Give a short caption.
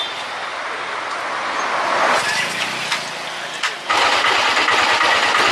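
Road traffic passing.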